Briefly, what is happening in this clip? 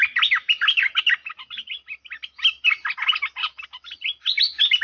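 Stripe-throated bulbul singing.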